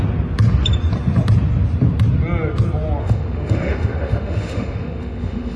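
A basketball bouncing on a hardwood court in an empty arena, the bounces coming closer together and fading as the ball settles, with voices in the background.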